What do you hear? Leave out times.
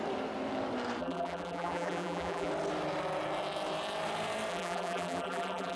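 Engines of a pack of Pro4 race trucks running together on an oval track, a steady, loud blend of several engine notes.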